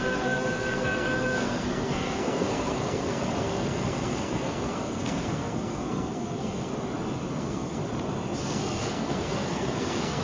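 MTR M-Train electric subway train rolling slowly through an underground station: a steady rumble of wheels on rail. A steady high whine runs over it and stops about a second in.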